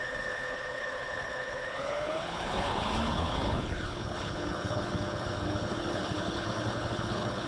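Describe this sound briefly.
Blade 350QX quadcopter's brushless motors and propellers, heard from its onboard camera.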